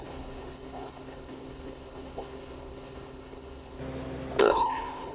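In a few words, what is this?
air rifle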